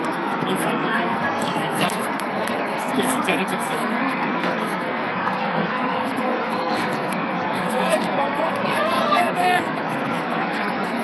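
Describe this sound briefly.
Distant, indistinct voices of players and spectators at a soccer field over steady outdoor background noise.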